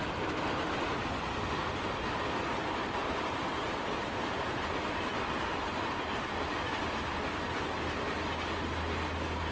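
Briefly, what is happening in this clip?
High-capacity parcel express of LHB coaches behind a WAP-4 electric locomotive passing at speed: a steady rumble and clatter of wheels on the rails.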